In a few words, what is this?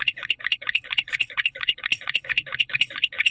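barn owl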